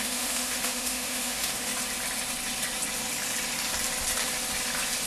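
Marinated beef frying in hot oil in a skillet: a steady sizzle full of small crackles and pops as the oil spatters. A steady low hum runs underneath.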